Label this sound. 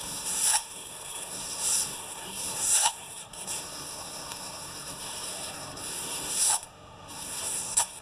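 servo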